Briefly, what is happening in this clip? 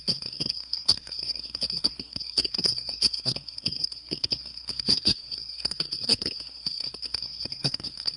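Oceanic triggerfish and parrotfish biting and scraping live coral from coral rock as they feed, recorded underwater. It is a dense, uneven crackle of rasping clicks, like striking a match on sandpaper, over a steady high hiss.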